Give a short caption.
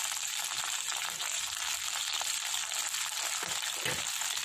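Potato slices sizzling in hot oil in a wok.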